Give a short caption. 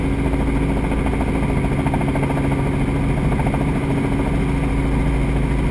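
Small helicopter's engine and rotor heard from inside the cabin in flight: a steady, even drone with a constant low hum.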